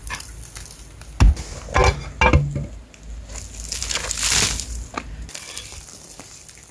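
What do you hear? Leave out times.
Several sharp strikes of a pickaxe into a dry earth bank.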